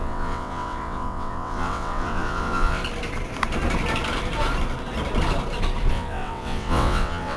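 An Irisbus Cristalis ETB18 electric trolleybus standing still, humming with several steady tones over a low rumble of street noise. A sharp click comes a little over halfway through.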